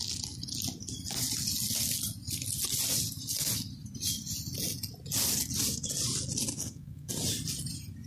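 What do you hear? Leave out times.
Dry leaves and grass stems rustling and crackling close to the microphone in irregular bursts, over a faint low rumble.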